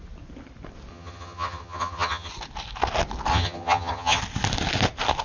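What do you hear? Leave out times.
Close-miked eating of freeze-dried strawberries: crisp, brittle crunches as the dry fruit is bitten and chewed.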